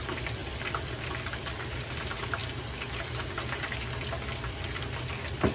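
Chicken karaage deep-frying in a pan of hot oil: steady sizzling with fine crackles, and a light knock near the end.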